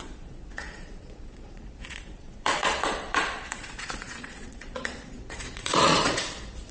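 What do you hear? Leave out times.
Plastic toy fruit being cut apart with a wooden toy knife and handled: an irregular string of sharp clicks, taps and knocks of plastic pieces against each other and the play board, two of them much louder than the rest.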